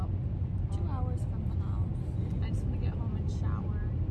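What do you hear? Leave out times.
Steady low road and tyre rumble inside the cabin of a moving electric car, with quiet talking over it.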